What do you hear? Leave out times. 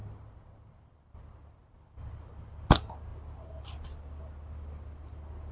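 A slingshot shot.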